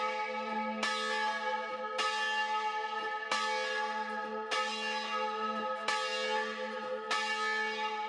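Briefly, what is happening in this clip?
Hand-rung church bells swinging in a wooden bell frame, heard close up in the belfry.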